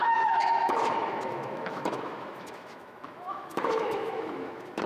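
Tennis rally: sharp hits of the ball roughly once a second. A loud player's grunt comes with the first shot, and a second, quieter one about four seconds in.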